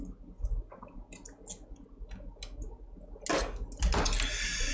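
Small clicks and taps of repair tools handled at a bench as an iPhone SE is taken apart. A sharper click comes about three and a half seconds in, followed by about a second and a half of high hissing noise.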